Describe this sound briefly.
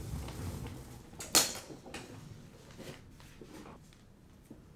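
Unpacking a suitcase by hand: clothes and packed items rustling and shifting.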